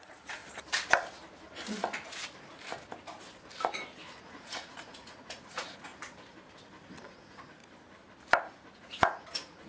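Large knife chopping green chillies on a wooden cutting board, a string of sharp irregular chops that come faster near the end.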